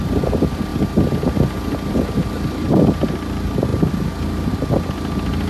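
Wind buffeting the microphone in uneven gusts over a steady low engine hum, as the sailboat motors with its sails furled.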